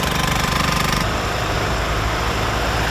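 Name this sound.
tractor engine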